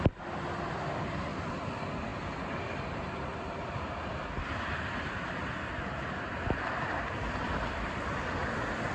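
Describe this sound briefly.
Steady noise of dense expressway traffic, with the tyres and engines of cars and trucks passing continuously.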